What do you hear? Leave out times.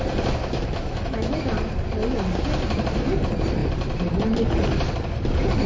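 Inside a Citybus double-decker bus on the move, heard from the upper deck.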